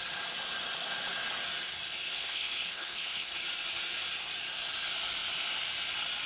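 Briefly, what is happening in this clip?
Bench-grinder-driven belt sander (Multi-Tool belt attachment) running with a steel tool pressed against the belt, grinding the galvanized zinc coating off so the tool can be welded. A steady grinding hiss over a low motor hum, changing a little as the metal is pressed on and eased off the belt.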